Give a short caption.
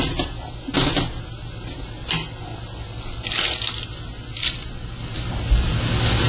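Chopped raw fish tipped from a glass bowl into a steel pot of nearly boiling water: a handful of irregular clinks and knocks of the bowl and fish against the pot, over a steady hiss.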